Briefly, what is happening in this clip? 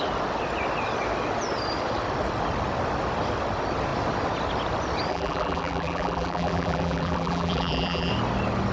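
Steady wind and rain noise with a river's rush beneath it, picked up by a nest cam's outdoor microphone.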